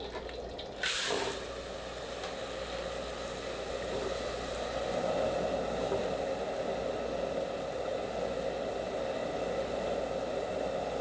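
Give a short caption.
A lidded wok of water boiling hard on a gas burner, with steam escaping around the lid: a steady rushing noise.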